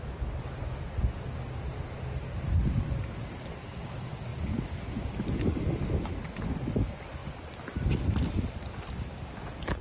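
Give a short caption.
Outdoor ambience: a low wind rumble on the microphone, with soft, irregular footsteps on pavement.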